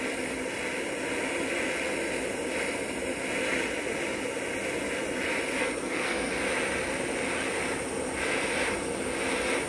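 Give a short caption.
Handheld butane torch started with a quick run of clicks.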